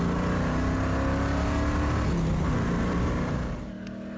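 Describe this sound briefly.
Muscle car engine accelerating hard through the gears, heard from inside the car, its pitch climbing in several rising sweeps. After a brief break, a muscle car engine runs steadily.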